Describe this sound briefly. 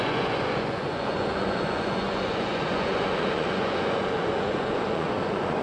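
Business jet engines during landing.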